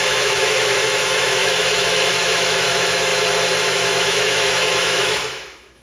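Electric blender running steadily as it purées cooked peach and date jam, then switched off about five seconds in and spinning down.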